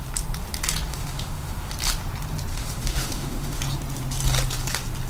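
Foil trading-card pack (Upper Deck SPX hockey) being pulled apart by hand, the foil wrapper tearing and crinkling in faint, scattered crackles.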